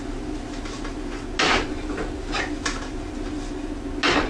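Two sharp knocks of a frying pan being handled on a gas stove, the first about one and a half seconds in and the second near the end, with a couple of faint clicks between them, over a steady low hum.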